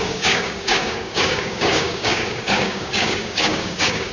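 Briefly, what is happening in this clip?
Steam locomotive pulling away with its exhaust beats chuffing sharply and evenly.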